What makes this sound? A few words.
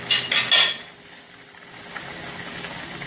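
rooster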